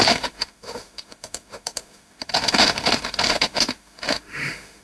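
Quick runs of typing clicks: a dense run at the start, a few scattered taps, then another dense run from about two and a half to four seconds in.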